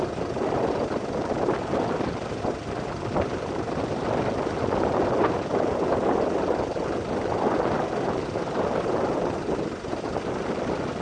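Wildfire burning in strong wind: a steady rushing noise with scattered crackles.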